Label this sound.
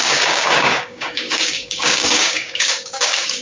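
plastic bag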